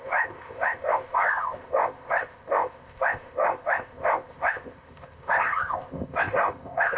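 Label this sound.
dog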